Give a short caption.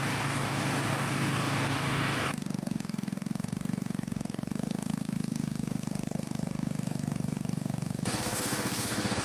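An engine running steadily with a continuous drone.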